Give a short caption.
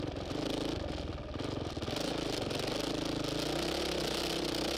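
Honda CRF450X single-cylinder four-stroke dirt bike engine running hard as the bike is ridden around a motocross track, its revs climbing and falling the whole time.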